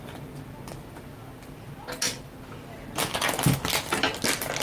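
Handling noises of a small toy and its foil blind-bag wrapper on a tabletop: a single sharp click about two seconds in, then a run of irregular rustles and clicks in the second half.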